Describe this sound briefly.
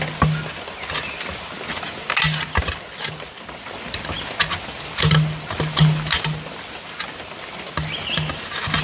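Machete blade chopping and prying into a green bamboo pole to cut a notch: irregular sharp knocks of the blade biting the bamboo, several of them loud, with quieter scraping and tapping between.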